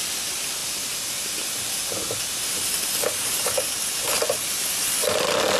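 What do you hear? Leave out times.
DM1 model two-cylinder steam engine hissing steam.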